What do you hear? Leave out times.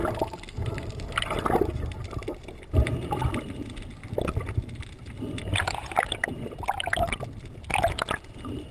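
Seawater gurgling and sloshing against a camera at the surface and underwater.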